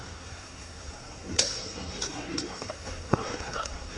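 Training longswords striking each other in a sparring exchange: two sharp clacks, one about one and a half seconds in and one near the end, with a few lighter clicks between them.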